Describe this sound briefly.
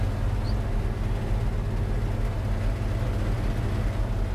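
New Holland TR70 combine's Ford gasoline V8 running steadily, with the combine's drives turning, heard from the operator's seat: an even, unchanging drone.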